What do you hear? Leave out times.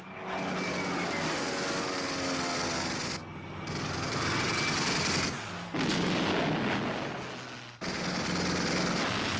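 Engines of WWII piston-engined fighter planes running hard, their note falling in pitch several times as aircraft dive or pass, cut together with long bursts of rapid machine-gun fire.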